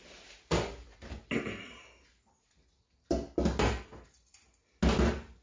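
Several dull thumps of a steel colander full of boiled bottle gourd being knocked and shaken against a stainless steel sink to drain off the cooking water.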